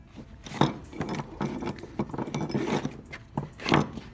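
Racing harness strap being handled by hand: nylon webbing rustling and sliding through its fittings, with the metal snap hook and eye bolt clinking now and then. The louder clinks come about a second in and near the end.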